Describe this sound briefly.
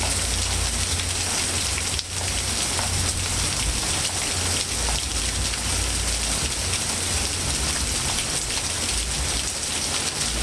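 Steady rain falling on grass, trees and pavement: an even hiss with an uneven low rumble underneath.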